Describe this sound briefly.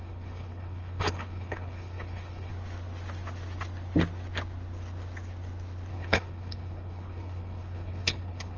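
Scattered clicks and taps from small craft items being handled on a table.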